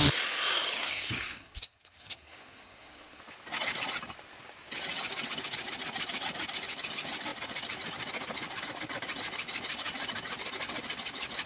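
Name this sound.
metal file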